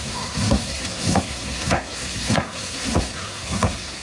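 Chef's knife slicing through an onion and striking a plastic cutting board, about seven even strokes roughly two-thirds of a second apart. Under it, a steady sizzle of chicken searing in the pot on the stove.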